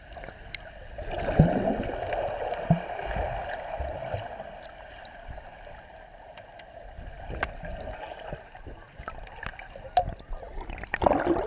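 Muffled underwater sound of swimming-pool water moving around a submerged action camera, with gurgling. It grows louder and busier near the end as bubbles stream past the camera close to the surface.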